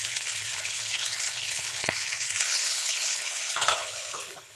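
Diced potatoes and peas sizzling in hot oil in a kadhai. Near the end a stainless steel plate is set on the pan as a lid with a metallic clank, and the sizzle becomes quieter under it.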